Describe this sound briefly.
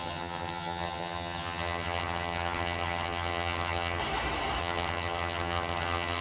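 Tsugami SS-20 Swiss-type CNC lathe running a machining cycle.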